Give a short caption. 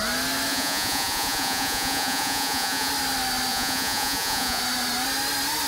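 FPV racing quadcopter's electric motors and propellers whining, close and loud from the onboard camera.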